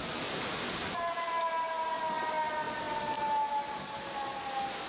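Floodwater rushing down a street channel. About a second in, a long pitched tone with several overtones starts over the rushing water and slides slowly lower in pitch.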